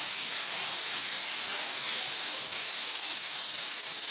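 Kapildhara waterfall's tall stream of water falling onto rocks and a pool close by: a steady rushing hiss of falling water and spray.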